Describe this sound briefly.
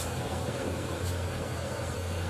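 Car engine running, heard from inside the cabin as a low, steady hum.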